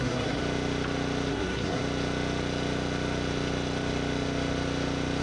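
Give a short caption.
Small gas engine of a hydraulic log splitter running steadily while firewood rounds are split.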